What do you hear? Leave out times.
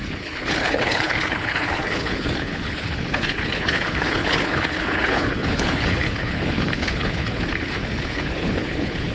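Rockrider mountain bike ridden along dirt and rocky singletrack: a steady rolling noise of tyres over the ground, mixed with wind noise on the microphone.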